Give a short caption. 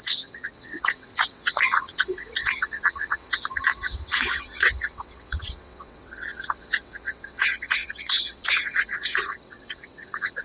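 Domestic cat eating wet cat food from a bowl.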